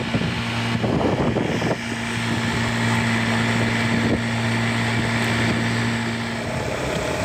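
Outboard motor of a small open fishing boat running at steady cruising speed, a constant low hum under the rushing hiss of wind and water.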